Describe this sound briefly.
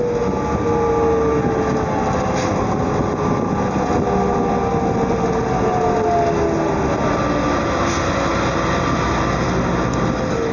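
City bus in motion, heard from inside the passenger cabin.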